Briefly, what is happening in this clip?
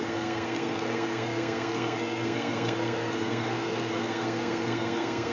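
Steady low machine hum with a faint hiss: room tone.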